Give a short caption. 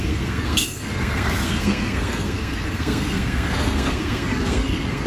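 Intermodal freight train's double-stack container well cars rolling past at close range.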